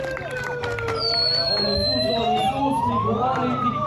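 Handheld megaphone's siren wailing. Its pitch slides slowly down, then rises for about two seconds, then starts falling again.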